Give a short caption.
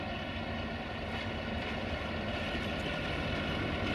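LDH1360 diesel-hydraulic locomotive hauling a regional train past.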